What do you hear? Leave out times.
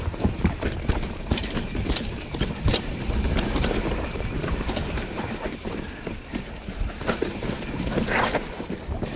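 Mountain bike riding over rough rock: a dense, continuous run of knocks and clatter from tyres and frame striking rocks, over a low rumble.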